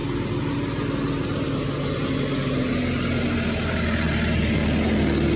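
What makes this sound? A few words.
vehicle engine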